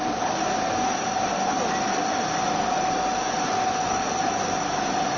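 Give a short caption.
CNC turret lathe cutting a part under flood coolant: a steady whine from the machine over the hiss and splash of coolant spraying on the spinning chuck.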